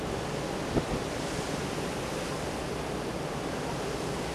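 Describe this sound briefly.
Wind buffeting the microphone over the steady rush of the open sea, heard from the deck of a ferry under way.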